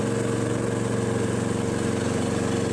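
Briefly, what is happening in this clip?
Riding mower's small gasoline engine running steadily at an even speed.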